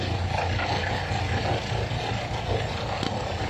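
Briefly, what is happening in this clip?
A fishing boat's engine running steadily with a low hum, over water splashing, with faint scattered knocks from fish landing on the wooden deck.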